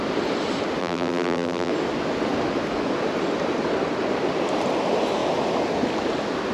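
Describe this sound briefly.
Fast-flowing river water rushing past close by, a steady unbroken rush.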